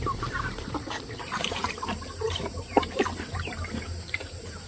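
Chickens clucking: scattered short clucks and small chirps.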